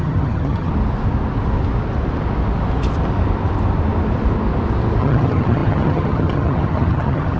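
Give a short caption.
Steady outdoor city background: a continuous low rumble of traffic, with a faint engine hum rising and fading now and then.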